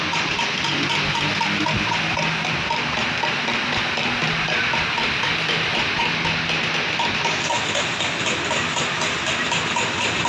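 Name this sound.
ticking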